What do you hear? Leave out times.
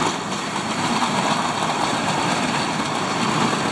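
Street traffic on a wet road: lorries, cars and a bus driving past, engines running and tyres hissing on the wet surface.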